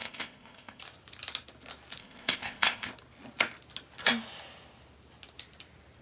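Irregular clicks and crinkles of hands handling a tape-wrapped cardboard toilet-paper tube with a balloon stretched over its end, with a soft rustle about four seconds in.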